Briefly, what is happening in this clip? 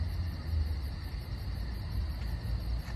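Night ambience of insects.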